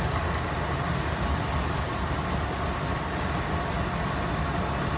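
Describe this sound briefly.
Steady low road rumble of a moving car heard from inside the cabin: tyre and engine noise with a faint steady hum over it.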